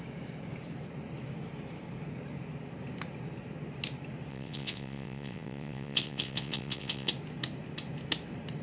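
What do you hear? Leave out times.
A mini ink pad's plastic case tapped again and again against a clear plastic sheet.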